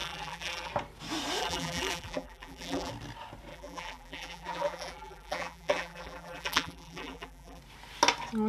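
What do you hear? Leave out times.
A webbing strap is pulled through the slots of a plastic side release buckle, making a rubbing, rasping slide.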